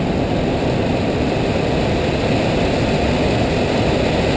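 Steady rushing noise inside an airliner cockpit flying through heavy rain, with airflow, engines and rain on the windshield blended into one even sound, mostly low in pitch.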